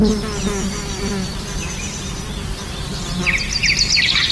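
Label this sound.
insects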